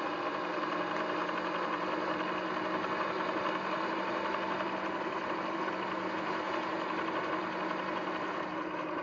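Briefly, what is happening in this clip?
Sur-Ron X electric dirt bike on the move: its motor whine and chain drive, over tyre and wind noise.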